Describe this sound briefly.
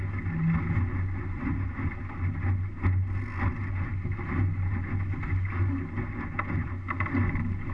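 MC-Scow sailboat under way: a steady rush of water along the hull mixed with wind buffeting the onboard camera, and a few short hisses of spray or flapping now and then.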